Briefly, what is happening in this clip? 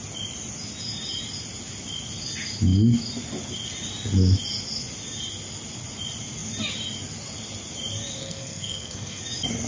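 Crickets chirping steadily in a regular rhythm.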